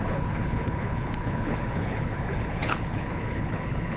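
A motor running steadily, with a thin steady whine and a short clatter about three seconds in.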